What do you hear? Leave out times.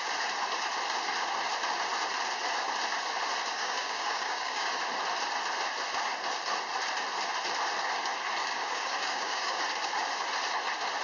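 Severe hailstorm: hailstones and rain pelting down steadily, a dense unbroken hiss with no let-up.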